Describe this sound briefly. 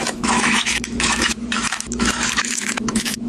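Plastic-wrapped snack packets crinkling and clicking as they are set one after another into clear plastic drawer organizer bins: a dense run of small taps, rustles and scrapes.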